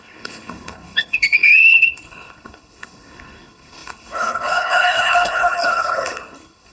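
A rooster crowing once, a call of about two seconds that drops in pitch at the end. Earlier, about one and a half seconds in, a short, high, rising squeak is louder.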